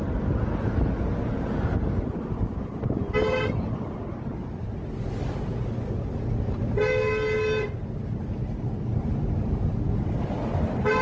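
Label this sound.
car horn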